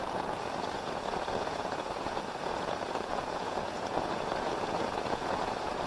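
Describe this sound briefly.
Heavy rain pattering steadily on a fishing umbrella close overhead and on the river surface.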